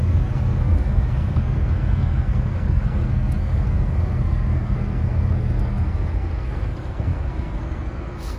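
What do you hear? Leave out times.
Car cabin rumble of road and engine noise while driving on a snow-covered road.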